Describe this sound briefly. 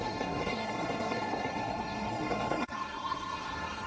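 WAP-7 electric locomotive's horn sounding as an express approaches at speed.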